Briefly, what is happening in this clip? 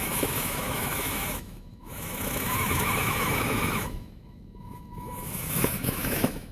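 Scale RC crawler (Axial SCX10) driving over packed snow: electric motor and gear drive whirring, with tyres crunching snow.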